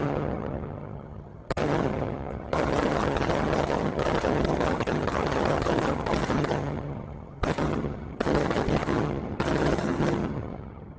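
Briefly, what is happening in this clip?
A series of about twenty loud firework bangs at ground level, each one echoing and fading.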